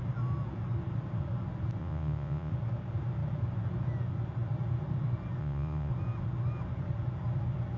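A steady low hum, with a few faint short bird calls a little past the middle.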